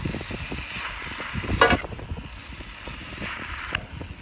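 Wind rumbling on the microphone while pasta is mixed by hand in a cast iron skillet, with a short pitched chirp about two seconds in and a sharp click near the end.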